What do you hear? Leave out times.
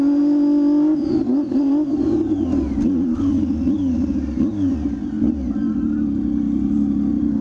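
Several motorcycles with loud open exhausts running together. One is held at a steady high engine note while others rev up and drop back, their pitches rising and falling over each other.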